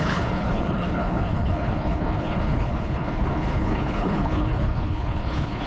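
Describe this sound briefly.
Ride in a battery-powered e-rickshaw (toto).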